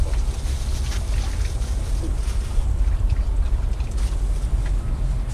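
Low, steady rumble of wind buffeting the microphone while on the move, with a few faint clicks on top.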